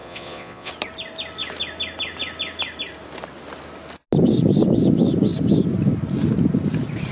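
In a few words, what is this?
footsteps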